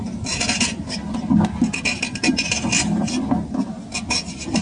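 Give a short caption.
A metal knife blade scraping and cutting into a dry chunk of packed sand, the grains crunching and crumbling away in a dense, irregular run of gritty scrapes and crackles.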